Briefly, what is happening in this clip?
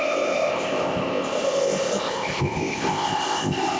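Kintetsu 1252-series electric train arriving and braking. Its traction motor whine falls steadily in pitch as it slows, over the rumble and clatter of wheels on rail.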